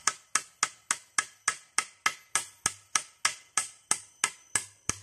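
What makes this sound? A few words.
chopping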